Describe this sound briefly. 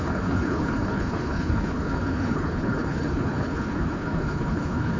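Cabin noise of a rubber-tyred MR-73 metro train running through a tunnel.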